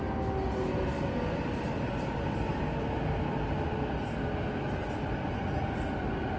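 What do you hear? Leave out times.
Interior running sound of a JR East E233 series electric train slowing for a station. The traction motor whine falls steadily in pitch as the train brakes, over a steady rumble of wheels on rail.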